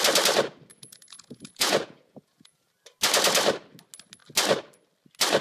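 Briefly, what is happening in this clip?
AR-15 rifle bump-firing through a Slide Fire stock: five short bursts of very rapid shots.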